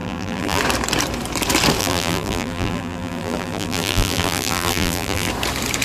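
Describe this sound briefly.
Clear plastic wrapping crinkling and rustling in irregular bursts as a wrapped golf cart bag is handled and pulled out of a cardboard box.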